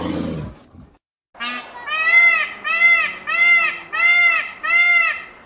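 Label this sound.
animals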